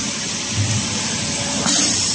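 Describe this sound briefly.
Automatic liquid sachet packing machine running: a steady mechanical hum broken by sharp pneumatic air hisses and clacks from the piston filler and sealing jaws.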